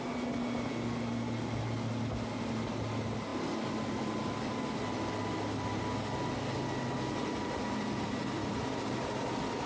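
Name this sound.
outboard motor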